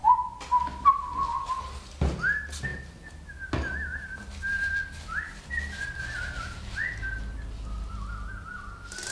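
A man whistling a tune as a single clear, wandering tone. The tune is lower for its first couple of seconds, then steps up and stays higher. A few sharp knocks of objects being handled on a desk come in the first few seconds.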